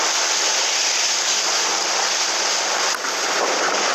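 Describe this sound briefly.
Water rushing and splashing along the hull of a small boat under way through chop, with wind on the microphone and a faint steady engine hum underneath.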